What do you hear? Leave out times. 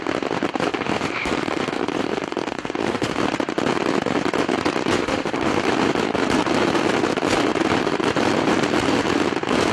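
Daytime fireworks: a continuous, dense barrage of bangs and crackling from bursting aerial shells and firecrackers, with no pauses.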